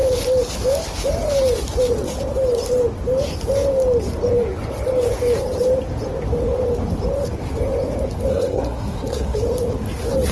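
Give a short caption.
A pigeon or dove cooing.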